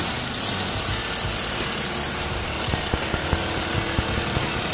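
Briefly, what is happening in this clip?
Battery sprayer's small electric diaphragm pump running with a steady motor buzz and hiss.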